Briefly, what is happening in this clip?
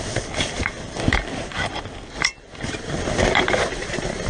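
Nylon backpack handled close to the microphone: fabric rustling and scraping.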